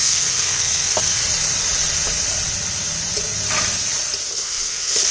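Spice masala in hot oil in a cooking pan, sizzling steadily with a little water just added to fry it down (kashano). A few faint knocks sound over the hiss.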